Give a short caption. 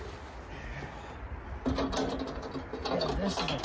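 A short laugh.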